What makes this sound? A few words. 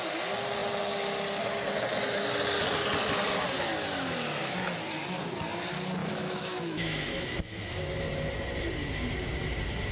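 car engine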